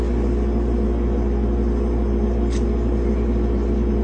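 Steady low hum of room background noise with a few faint steady tones, and one faint click about two-thirds of the way through.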